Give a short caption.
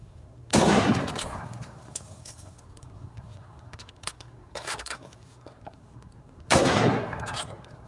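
Hunting rifle fired in rapid aimed shots at bottle targets.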